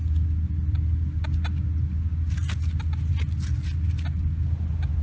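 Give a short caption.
Gloved fingers handling a small dirt-caked brass lamp part: scattered faint clicks and crackles over a steady low rumble.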